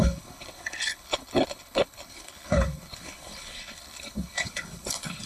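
A few short clinks and knocks of a metal spoon against a soup plate and a glass honey jar, the loudest about two and a half seconds in, with faint chewing between them.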